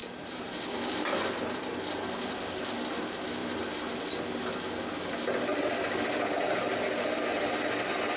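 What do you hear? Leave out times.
Metal lathe turning a cast aluminium part on a tailstock center.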